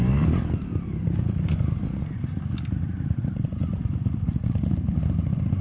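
Trials motorcycle engine revving up briefly about half a second in, then running at low revs with an uneven rumble as the bikes pick their way over a log.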